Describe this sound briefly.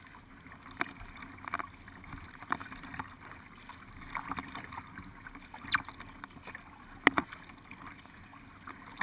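Water rushing steadily past a paddled kayak's hull close to the bow.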